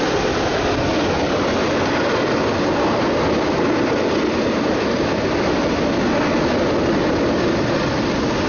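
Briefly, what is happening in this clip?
CSX double-stack intermodal freight train's container cars rolling past on the rails, a steady noise of steel wheels on track that eases a little as the last cars go by.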